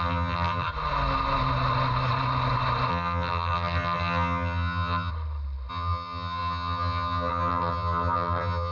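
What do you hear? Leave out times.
KZ2 shifter kart's 125 cc two-stroke engine, heard from the kart itself, running at part throttle with its pitch stepping up and down.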